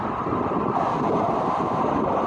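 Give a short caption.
Rumble of a WAP-4 electric locomotive-hauled express and a three-phase EMU local train running side by side.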